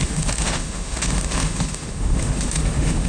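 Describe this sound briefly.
Mountain bike riding along a dry dirt single-track trail: steady tyre noise on the loose surface and wind rumble on the handlebar-mounted microphone, with frequent clicks and rattles as the bike jolts over bumps.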